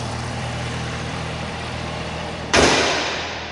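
Supercharged 6.2-litre LT4 V8 idling steadily. Nearly two and a half seconds in, the hood is slammed shut with one sharp, loud bang.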